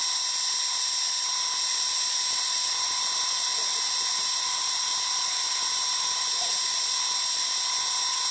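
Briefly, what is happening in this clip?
Bench drill press spinning a polishing pad, with a steady, unbroken high-pitched whine that holds several fixed tones, while a stone is held against the pad to polish it.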